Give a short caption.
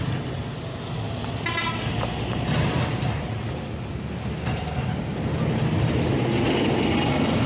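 Road traffic: a heavy truck's engine running past on the highway.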